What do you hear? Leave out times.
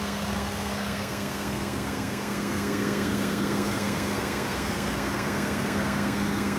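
Caterpillar XQ400 diesel generator set running steadily under its governor, with a constant hum.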